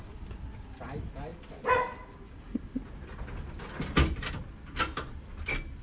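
A dog barks from behind the gate about two seconds in. Two sharp knocks follow, about four and five seconds in, as the metal gate is unlatched and pulled open.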